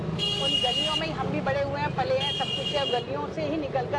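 A vehicle horn honking twice, each high-pitched blast just under a second long, the first soon after the start and the second about two seconds later, over a person talking and a steady low vehicle hum.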